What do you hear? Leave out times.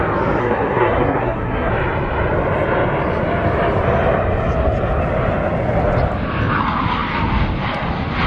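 Steady jet engine noise from Blue Angels F/A-18 Hornets flying overhead in a four-ship formation.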